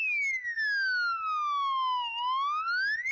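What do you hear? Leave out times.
ANIDERS animal-repellent device's alarm siren wailing, set off when its sensors detect an animal intrusion.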